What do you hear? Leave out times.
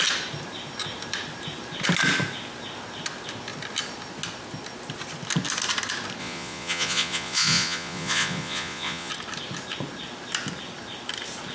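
Scattered sharp clicks and short rattles of a plastic 240-volt NEMA 6-50 receptacle and its metal electrical box being handled as heavy-gauge wires are fitted into the receptacle's terminals.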